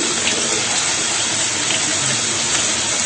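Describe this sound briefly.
Chicken wontons deep-frying in a pan of hot oil: a steady sizzling hiss with a few faint pops.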